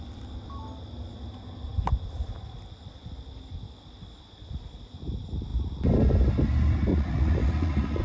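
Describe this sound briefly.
Dodge Durango's engine running faint and distant.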